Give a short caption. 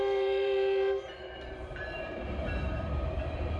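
Grade-crossing warning bell dinging steadily while a Metrolink commuter train approaches and sounds its multi-chime horn.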